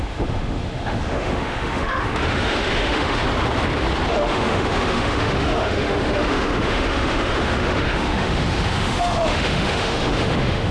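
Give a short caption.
Small waves breaking and washing in over a shallow sandy beach, with wind rumbling on the microphone.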